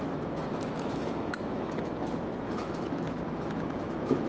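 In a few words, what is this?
rumbling noise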